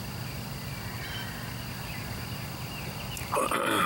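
A man clears his throat loudly near the end, over a steady high-pitched insect drone and low outdoor background noise.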